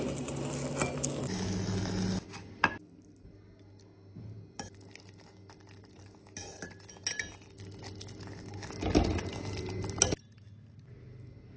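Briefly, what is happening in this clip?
A metal ladle stirring and scraping a thick dal-and-jaggery mixture in a brass pot, with sharp clinks of metal on metal. The sound comes in short pieces that cut in and out abruptly.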